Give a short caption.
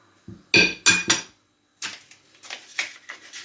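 Metal spoon clinking against a bowl and glass.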